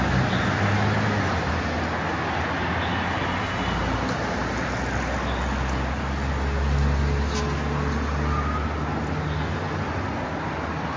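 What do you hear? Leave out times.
City street traffic: a steady rush of passing vehicles, with the low hum of a nearby engine through most of the first two-thirds.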